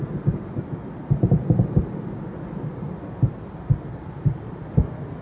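Distant fireworks shells bursting: a series of muffled low booms, a quick flurry of them about one and a half seconds in, then single booms about every half second.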